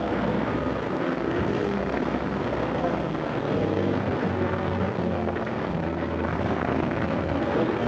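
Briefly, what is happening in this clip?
Steady rushing wind on the microphone mixed with the drone of a ship under way.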